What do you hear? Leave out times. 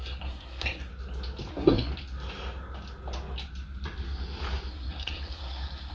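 Pork sausages frying gently in melted lard in a metal pot over a low flame: a faint, steady crackle and bubbling of hot fat. A few sharper knocks.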